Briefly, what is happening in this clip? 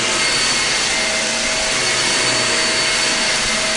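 Gray Shark vacuum running steadily while picking up a scattered mess-test mix, with a steady whine and an uneven crackle of debris.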